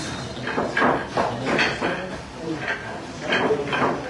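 Billiard balls clacking together as they are gathered into a triangle rack on the pool table: several sharp clicks, spread irregularly, over voices in the hall.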